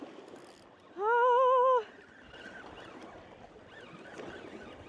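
Steady wash of water and breeze. About a second in, a woman's drawn-out wordless cry rises and falls, lasting under a second.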